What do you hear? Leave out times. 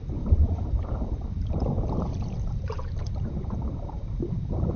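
Underwater sound picked up by a boat-mounted camera: a steady low rumble of water and boat noise with constant crackling, all of it in the low and middle range.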